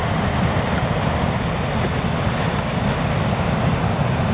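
Ocean surf: a steady wash of breaking waves, with wind noise on the microphone.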